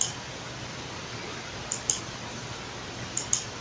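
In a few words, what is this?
computer mouse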